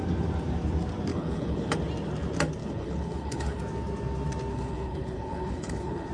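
Cabin noise of an SMRT Kawasaki C151 metro train: a steady rumble of wheels on track with scattered clicks and rattles, and a steady whine that comes in about two and a half seconds in as the train slows into a station.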